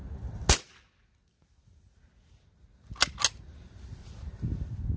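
.22 LR CCI #12 shotshell fired from a Ruger 10/22 rifle: one sharp report under a second in. After a short near-silence come two more sharp cracks close together about three seconds in, then a low rustling noise builds near the end.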